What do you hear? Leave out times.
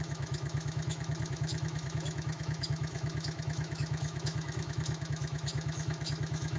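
An engine running steadily, with a fast, even thumping beat.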